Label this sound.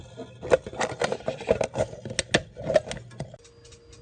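microwave oven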